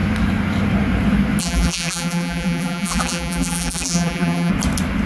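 Bosc monitor lizard biting a giant African land snail's hard shell: a series of sharp clicks and cracks in small clusters, starting about one and a half seconds in, as its jaws and teeth grip and work on the shell.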